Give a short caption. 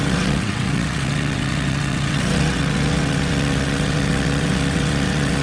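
Yamaha PowerStroke 3100 PSI gas pressure washer's engine running steadily.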